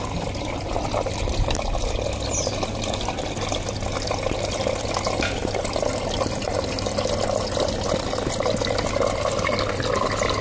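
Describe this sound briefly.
Water pushed by a pump through the hydroponic system's pipes, pouring and splashing steadily into a reservoir tank.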